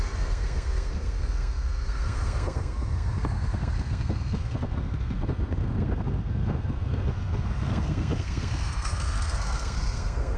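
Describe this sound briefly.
Steady road and wind noise heard from inside a moving car at road speed.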